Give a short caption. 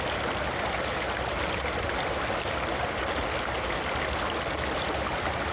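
Water flowing steadily, an even rushing sound with no rise and fall.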